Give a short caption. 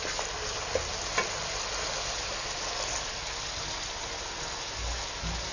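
Chopped vegetables sizzling steadily in hot oil over high heat.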